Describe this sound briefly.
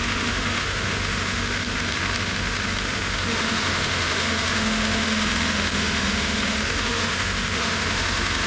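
Diesel engine of an earthmoving machine running steadily, a low, even hum with a constant hiss above it.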